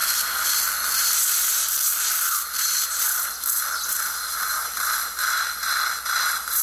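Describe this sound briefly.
Dental implant surgical motor and contra-angle handpiece drilling bone with the yellow-ring 3.45 mm implant drill.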